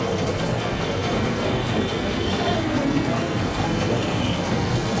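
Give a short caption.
Steady, loud rumbling noise with the indistinct voices of several people underneath it.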